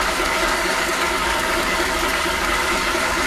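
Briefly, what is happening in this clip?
WM210V benchtop metal lathe running at a steady speed, its motor and gearing giving a constant whine of several tones, while it turns a Delrin blank; a few faint clicks sound over it.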